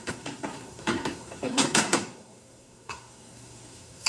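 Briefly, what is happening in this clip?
Wooden spoon stirring bacon pieces in a stainless steel frying pan, knocking and scraping against the pan in irregular clatters, with a quick run of light clicks in the later part.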